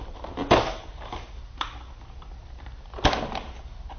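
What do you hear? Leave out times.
Plastic side fairing of a Suzuki GSX-R1000 being pulled and pried off its plastic pins by hand.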